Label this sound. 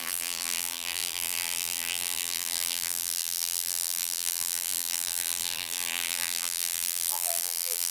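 frying fish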